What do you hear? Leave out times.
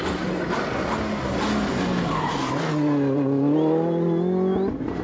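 Rally cars driven hard through bends one after another: their turbocharged four-cylinder R5 engines rev up and drop back over and over as they shift through the gears.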